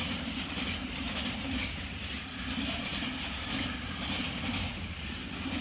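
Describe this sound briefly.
ČD Cargo freight train of container flat wagons passing close by: a steady, loud rolling rumble with quick repeated clicking of wheels over the rail joints.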